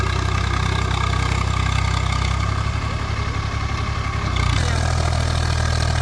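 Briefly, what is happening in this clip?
Swaraj 744 FE tractor's three-cylinder diesel engine running steadily as it tills the field with a rotary tiller.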